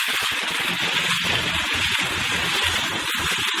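Sausages sizzling in hot oil in a homemade steel plough-disc wok: a steady, crackling hiss.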